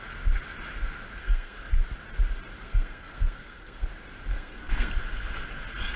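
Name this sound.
footsteps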